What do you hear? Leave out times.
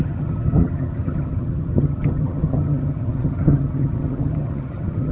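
Wind buffeting the camera microphone: a steady low rumble that swells in short gusts.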